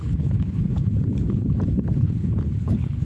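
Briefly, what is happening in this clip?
Wind buffeting the phone's microphone, a loud low rumble, with light footsteps on a tarmac road walking downhill.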